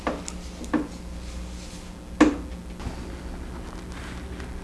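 A card and pen handled on a wooden tabletop: a few light knocks, the sharpest about two and a half seconds in, then the faint scratching of a pen writing on paper.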